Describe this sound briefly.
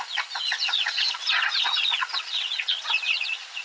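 Chickens clucking and peeping in short, scattered calls.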